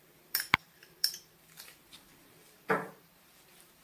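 A few light clicks of a metal spoon against a small ceramic cup as ginger paste is scraped out into a glass bowl, then about three seconds in a louder tap that rings briefly, and a small tap near the end.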